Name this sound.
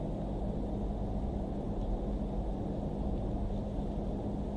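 background noise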